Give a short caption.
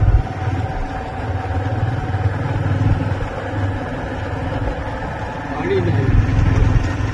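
A vehicle engine running steadily while under way, with a low, uneven rumble throughout.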